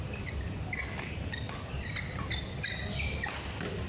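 Badminton shoes squeaking in many short high chirps on the court mat, with a few sharp racket-on-shuttlecock hits, over a steady low rumble.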